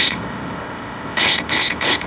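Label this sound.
autofocus motor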